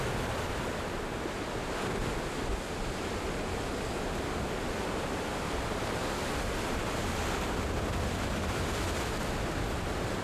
和平里, Chenggong Township - sound of the waves
In the wind Dibian, Sound of the waves, Very hot weather, Wind and waves are very strong
Zoom H6 MS+ Rode NT4